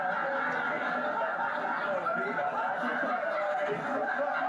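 A group of men laughing and chuckling together, steady and overlapping, heard through a television's speaker.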